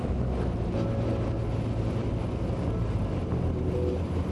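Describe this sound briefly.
Harley-Davidson Freewheeler trike's Milwaukee-Eight 114 V-twin engine running steadily at cruising speed.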